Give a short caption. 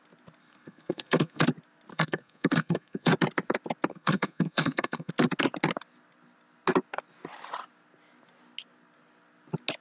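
Typing on a computer keyboard.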